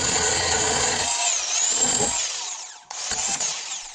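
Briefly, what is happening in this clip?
Electric drill spinning an abrasive grinding bit against the rusty steel of an axe head: a steady motor whine over grinding.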